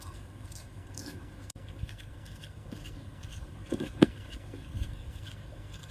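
Small clicks and scrapes of a paring knife cutting and peeling the brittle shells of fresh longan fruit, with one sharper knock about three and a half seconds in.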